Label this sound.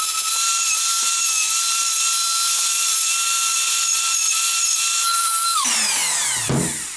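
power tool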